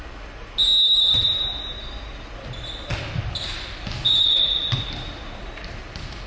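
Referee's whistle blown twice: a sharp, shrill blast about half a second in, which signals the serve, and a second about four seconds in that ends the rally. Between them the volleyball is struck with a few dull thuds.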